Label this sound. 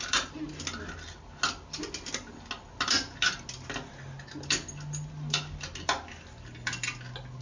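toilet trap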